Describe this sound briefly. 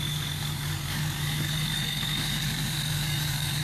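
Pickup truck engine idling steadily in reverse, with a few scattered knocks.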